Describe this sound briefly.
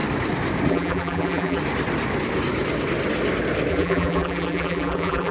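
John Deere combine running steadily during a run-out, its engine and threshing and separating mechanisms turning without a crop feeding in to clear grain and chaff from the machine. The sound is a steady mechanical rattle and drone with a thin, high whine over it.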